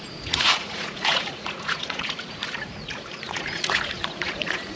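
Repeated small splashes and plops on a pond's surface where fish food has been thrown in and fish are coming up to take it, short sharp strikes scattered through, the loudest in the first second or so.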